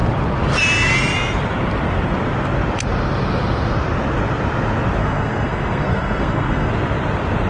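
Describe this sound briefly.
Steady outdoor background noise with a low rumble underneath.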